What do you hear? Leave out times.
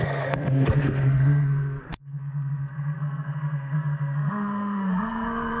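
Traxxas Revo 3.3 nitro monster truck's two-stroke glow engine idling steadily.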